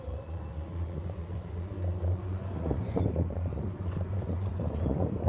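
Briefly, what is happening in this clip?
Electric scooter riding along a concrete footpath.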